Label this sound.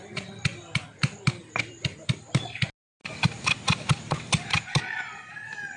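knife chopping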